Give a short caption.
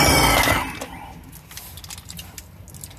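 Close-up chewing and eating sounds: a person biting and chewing fast food, with small wet mouth clicks. Three loud noisy bursts break in.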